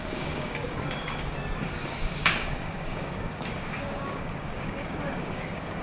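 Busy pedestrian street ambience: footsteps on the pavement and passers-by talking indistinctly, with one sharp click about two and a half seconds in.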